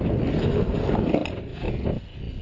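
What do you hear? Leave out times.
Mountain bike rolling fast over a packed-dirt jump line, heard through a body-mounted GoPro: a steady rumble of wind on the microphone and tyre noise, with scattered rattles and knocks from the bike.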